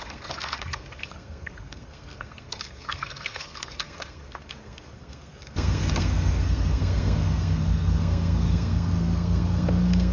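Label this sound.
cooking pot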